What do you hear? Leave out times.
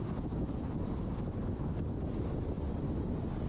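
Wind buffeting the microphone: a loud, steady rumble that does not let up.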